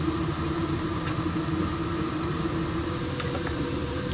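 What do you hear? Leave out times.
Water and liquid sounds in a kitchen: a steady rushing or bubbling hiss over a constant hum, with scattered sharp clicks and clinks.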